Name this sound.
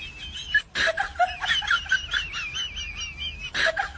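sound effect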